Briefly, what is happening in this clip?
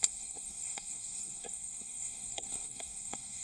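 Insects chirring steadily at a high pitch, with scattered knocks and clicks from a plastic tyre-repair kit case being handled and set down.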